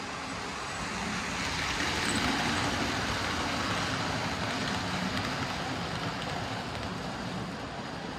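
Model passenger train running past on ballasted track: a steady rolling noise of wheels on rail and motor that swells, is loudest about two and a half seconds in, and fades as the train goes by.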